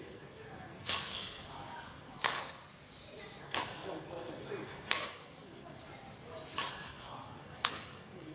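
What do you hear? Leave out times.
Badminton rally.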